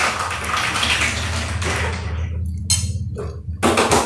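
Close-up eating sounds: a mouthful of rice and vegetable soup being chewed and slurped wetly, then a few short clinks of a spoon on a dish near the end.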